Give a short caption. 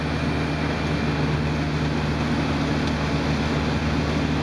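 Diesel engines of a Volvo EC210 excavator and a Komatsu crawler dozer running steadily while working.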